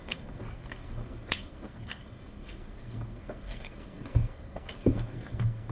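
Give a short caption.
Close-miked chewing of rice eaten by hand, with frequent sharp, wet mouth clicks and smacks and soft low thuds throughout.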